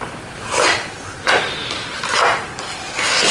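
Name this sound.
book pages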